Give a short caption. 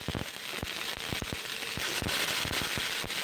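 Canned pineapple slices frying in a stainless steel frying pan: a steady, dense crackle and sizzle of small pops and spits.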